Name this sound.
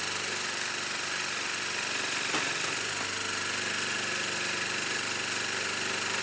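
jigsaw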